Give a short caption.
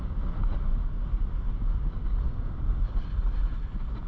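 Wind buffeting the microphone: a steady, dense low rumble.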